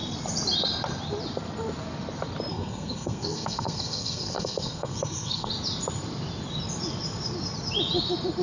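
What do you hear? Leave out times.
Woodland songbirds singing: repeated high phrases and falling trills. Scattered sharp clicks and taps come close by at irregular times and are the loudest sounds.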